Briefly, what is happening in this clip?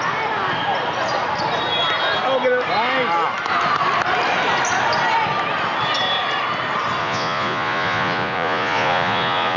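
Busy volleyball tournament hall: many voices from players and spectators across the courts, with volleyballs being struck and bouncing on the floor, echoing in the large hall.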